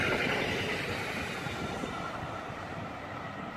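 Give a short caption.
A freight train of car-transporter wagons behind an electric locomotive passing close at speed.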